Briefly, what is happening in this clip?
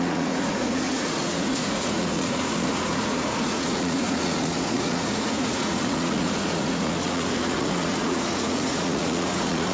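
Cub Cadet 1046 lawn tractor's engine and mower deck running steadily as it drives through dry fallen leaves, heard from the driver's seat.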